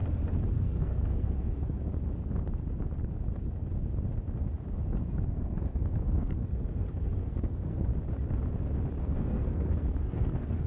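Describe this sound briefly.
Homemade twin-engine car driving along a road: engine and road rumble heavily buffeted by wind noise on the microphone.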